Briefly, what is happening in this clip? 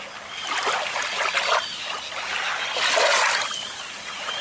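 Small lake waves lapping and splashing against shoreline rocks.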